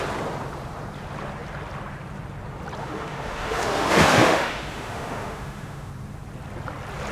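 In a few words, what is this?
ocean waves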